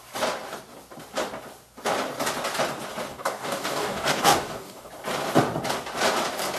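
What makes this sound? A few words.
paper bag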